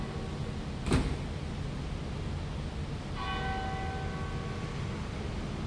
Westminster Abbey. - Dean's Yard, Westminster Abbey - Morning Prayer Bell.
Dean's Yard: an oasis of peace and calm amidst the noise of central London. The bell is calling worshipers to morning prayer in Westminster Abbey.
London, UK, 22 June 2017, ~07:00